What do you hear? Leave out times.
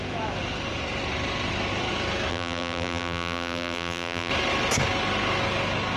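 Hybrid double-decker bus standing at a stop with its engine and motor running steadily.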